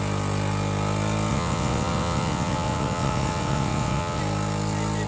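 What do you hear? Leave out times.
ATV engine held at high revs under heavy load as it churns through a deep mud hole.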